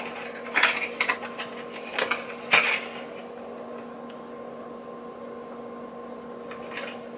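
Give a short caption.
Cardboard packaging of a Chanel foundation being opened by hand.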